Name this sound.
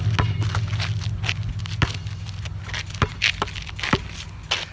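basketball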